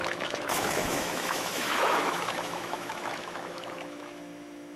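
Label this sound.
water splash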